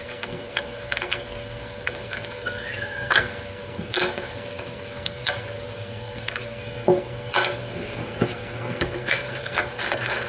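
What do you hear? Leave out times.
Plastic Lego parts of a model garbage truck clicking and clattering as they are handled, with small toy bins tapped on a wooden table.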